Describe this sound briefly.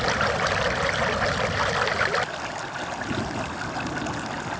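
Stormwater running steadily, welling up through a manhole in a grass verge and flowing along the road edge: the drains overloaded by heavy rain.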